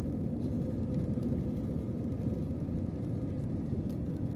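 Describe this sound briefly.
Jet airliner's engines at takeoff thrust heard from inside the cabin.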